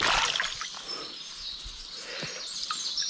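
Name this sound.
water splash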